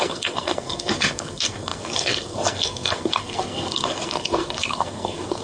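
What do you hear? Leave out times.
Close-miked chewing and mouth sounds of a person eating rice mixed with dal by hand.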